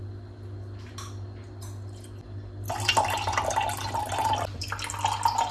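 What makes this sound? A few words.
pouring liquid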